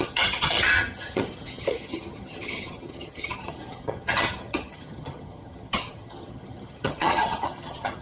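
Steel ladle scraping and clinking against a stainless steel pot as milk is stirred, in irregular bursts, loudest about half a second in.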